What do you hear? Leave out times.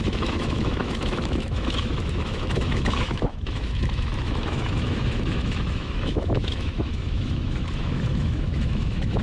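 Wind rushing over an action camera's microphone and a mountain bike's tyres rumbling on a dry dirt trail during a fast descent. Now and then the bike knocks and rattles over bumps and roots.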